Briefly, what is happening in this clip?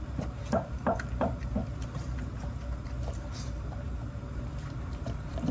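Shih Tzus eating dry kibble, snuffling and crunching, with many short, irregular clicks of kibble and teeth.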